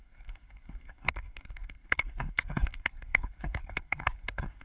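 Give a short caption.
Mountain bike rattling over rough dirt singletrack on a descent: a dense, irregular clatter of clicks and knocks from the bike, over a low rumble.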